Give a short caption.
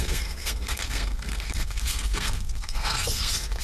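Pages of a glossy paper booklet being opened, handled and flipped close to the microphone: crisp paper rustling, with a few sharper snaps of the pages.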